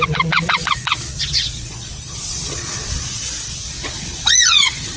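Parakeet chicks (Indian ringneck and Alexandrine) calling: a quick run of about seven short chirps in the first second, then one longer call falling in pitch near the end. These are the hungry begging calls of young parrots.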